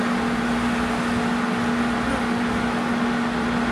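Steady machine hum with a constant low tone over an even hiss, unchanging throughout.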